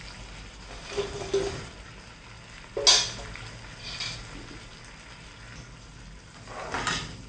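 Onions and capsicum frying faintly with a little water in a frying pan. About three seconds in there is a sharp clatter as the fried chicken pieces are tipped in from a steel plate, and near the end a slotted spatula scrapes and stirs them in the pan.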